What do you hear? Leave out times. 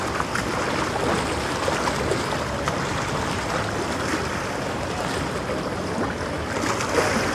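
Sea water washing against the rocks of a jetty.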